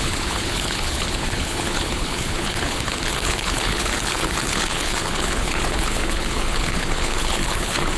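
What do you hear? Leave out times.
Steady rain pattering on an umbrella, many small drop ticks over a continuous hiss, with a steady low rumble underneath.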